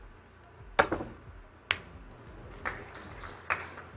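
Snooker shot: a sharp click of the cue tip striking the cue ball about a second in, then three more clicks over the next three seconds as the cue ball hits a red and balls knock off the cushions.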